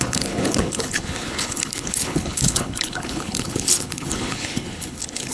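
Irregular crackling clicks and small knocks as hands work a golden crucian carp free from a tangled fishing gill net, with one sharper knock just under half a second in.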